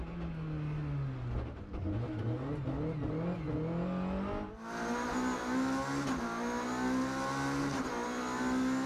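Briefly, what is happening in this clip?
BMW M3 E30 rally car's S14 four-cylinder engine at high revs, pitch climbing and dropping through gear changes, heard in turns from inside the cabin and from the roadside.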